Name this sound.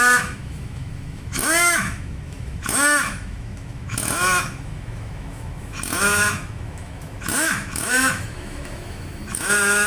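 impact wrench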